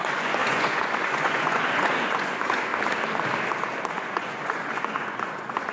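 Audience applauding, a dense patter of hand claps that fades away near the end.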